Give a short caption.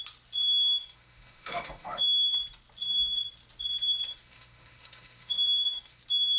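Household smoke alarm beeping a high steady tone in groups of three, the last group stopping after two beeps. It has been set off by smoke from pan-frying fish.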